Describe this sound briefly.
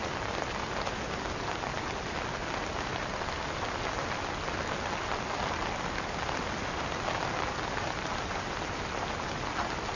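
Steady rain falling on an umbrella canopy: an even hiss of many drops, with single drop hits standing out here and there.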